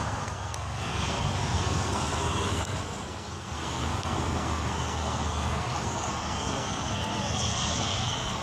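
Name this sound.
car engine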